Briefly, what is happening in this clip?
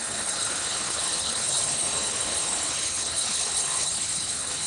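Airbus A320 jet engines on the landing roll-out: a loud, steady rush with a high whine.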